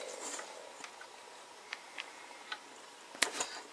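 Light clicks and handling of a smartphone and headphone cable, then a sharper click about three and a half seconds in as the headphone plug is pushed into the HTC One (M8)'s headphone jack.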